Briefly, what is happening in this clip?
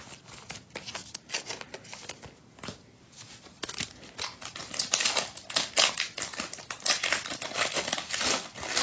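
Wrestling trading cards being handled and a card pack being opened: scattered small clicks and rustles of cards.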